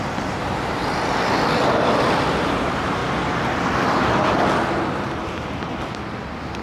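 Road traffic: cars passing close by, with tyre and engine noise swelling twice, about one and a half and four and a half seconds in.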